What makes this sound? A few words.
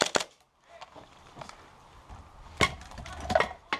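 airsoft gun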